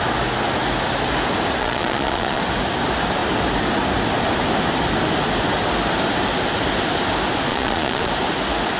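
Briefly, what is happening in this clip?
Small waves breaking and washing up a sandy beach: a steady rush of surf that swells and eases gently.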